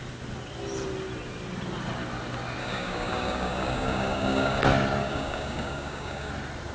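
A motor vehicle passing by, its engine sound swelling to a peak about four seconds in and then fading, with a single sharp click at the peak.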